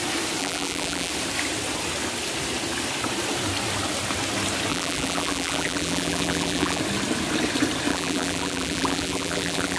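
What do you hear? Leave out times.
Water from an artificial rock waterfall splashing and trickling into a pond, a steady rushing.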